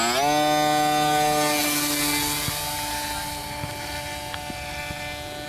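Homemade foamboard RC plane's electric motor and propeller throttling up with a rising whine during the hand launch, then holding a steady high-pitched drone that grows fainter from about two and a half seconds in as the plane flies away.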